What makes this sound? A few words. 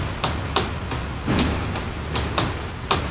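computer mouse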